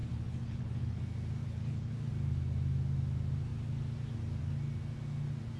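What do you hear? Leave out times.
Steady low engine hum of a motor vehicle.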